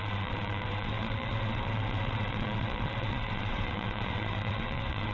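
Propel Altitude 2.0 quadcopter's electric motors and propellers whining steadily in flight, heard up close from on board, the pitch wavering slightly.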